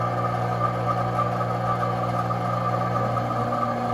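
Dyna Myte 2800 CNC milling machine running a roughing pass in aluminum: the spindle and end mill make a steady hum and whine as they cut. The low hum shifts a little about three seconds in.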